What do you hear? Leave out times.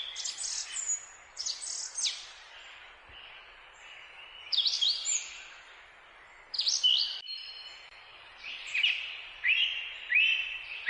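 Looped recording of birdsong: runs of short chirps and whistles over a faint hiss.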